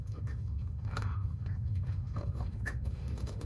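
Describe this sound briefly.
A raccoon's paws working a whole duck egg on concrete pavers: irregular light clicks and taps of shell and claws against the stone, over a low steady rumble.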